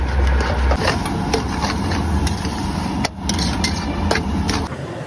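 Steel spatula scraping and clanking against a large steel pan as egg bhurji is stirred and chopped, with quick repeated knocks, over a steady low rumble. The rumble drops away about four and a half seconds in.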